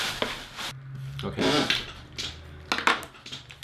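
Cardboard shipping box being opened by hand: a noisy tear of about a second, as of packing tape pulled away, then a few short scrapes and knocks of the cardboard.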